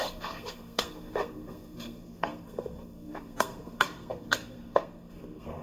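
A cooking utensil knocking and scraping against a frying pan as chopped onion, garlic and chile are stirred in oil. The sharp, irregular knocks come about two a second.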